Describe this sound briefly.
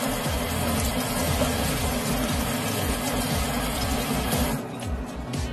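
Kitchen tap running into a metal sink while food is rinsed by hand under the stream.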